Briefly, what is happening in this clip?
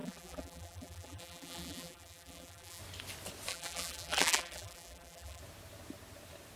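Light handling noises at a workbench: scattered soft clicks and rustles.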